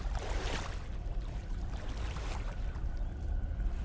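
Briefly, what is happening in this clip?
Lake water sloshing as a figure wades through it.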